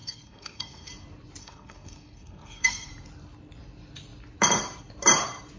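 A metal spoon clinking and scraping in a ceramic bowl, light clicks with a brief ring. Near the end come two much louder sharp knocks in quick succession.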